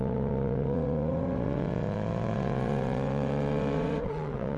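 BMW E92 M3's 4.0-litre V8, heard at its quad exhaust tips, pulling hard in a low gear: the exhaust note rises steadily in pitch for about four seconds, then drops sharply as the manual gearbox is shifted up.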